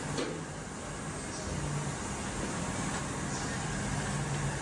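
Perodua Myvi petrol engine idling with the bonnet open: a steady low hum over general workshop noise.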